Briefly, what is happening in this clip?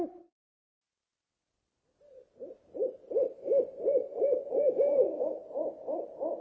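Owl hooting.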